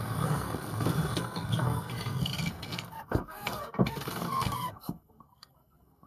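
Wind and water noise aboard a sailing yacht, with a sheet winch being cranked by hand: fine clicking and a couple of sharp knocks. About four and a half seconds in, the noise drops away suddenly to a faint background.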